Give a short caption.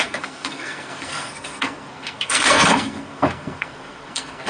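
Irregular light knocks, clicks and rustles.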